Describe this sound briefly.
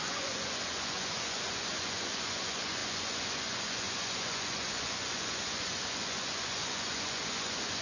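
Waterfall pouring into its plunge pool: a steady, dense rush of falling water that does not change.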